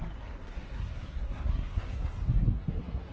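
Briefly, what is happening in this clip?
Wind buffeting the camera microphone.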